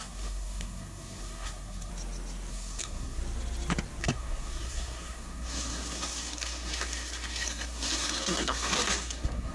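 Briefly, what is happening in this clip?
Rustling and crackling of dry grass, leaves and twigs on a forest floor as someone moves about and steps through it, with scattered sharp snaps.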